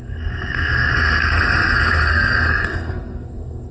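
Vape draw on an e-cigarette box mod with an Innokin iSub Apex tank: one long, steady hiss of air pulled through the tank's airflow, lasting about three seconds, then fading.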